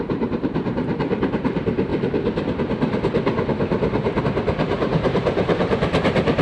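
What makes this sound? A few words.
steam locomotive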